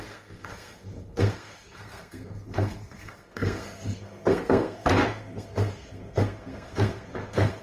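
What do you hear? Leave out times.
Yeast dough being kneaded by hand in a bowl.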